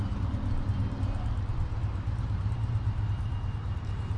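A 2002 Harley-Davidson Fat Boy's 88-cubic-inch carbureted Twin Cam V-twin idling steadily through Screaming Eagle slip-on mufflers, with one sharp click right at the end.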